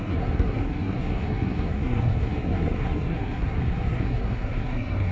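Hong Kong MTR Island Line M-Train car heard from inside while running at a steady speed: a low, even rumble of wheels on track with one thin steady whine over it.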